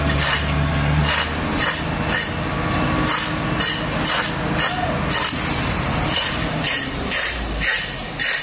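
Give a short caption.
A concrete mixer truck's diesel engine runs steadily, its engine speed shifting a few times. Over it comes a rapid, irregular series of scrapes and clinks from shovels and rakes working wet concrete on the road.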